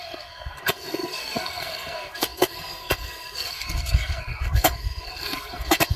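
A string of sharp cracks from siding work, loudest as a pair about two and a half seconds in and as a quick cluster near the end, over a low rumble.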